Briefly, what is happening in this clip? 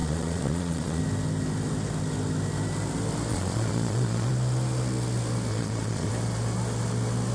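Airboat's engine and air propeller running loud and steady while under way.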